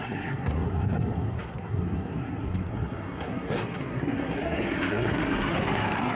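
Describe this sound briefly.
Steady outdoor background noise.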